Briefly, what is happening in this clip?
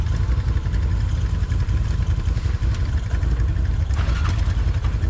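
Can-Am Outlander 1000 ATV's V-twin engine running steadily under way, a heavy low rumble.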